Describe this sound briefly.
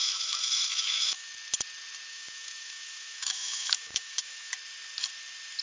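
Abalone being washed and scrubbed in a stainless steel kitchen sink: faint water hiss that starts and stops several times, with small sharp clinks of steel bowls and utensils.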